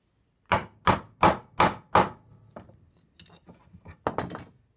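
Five sharp knocks in quick succession, about three a second, as a metal bolt is driven into a small wooden block, followed by a few lighter clicks and knocks as the block is handled on the bench.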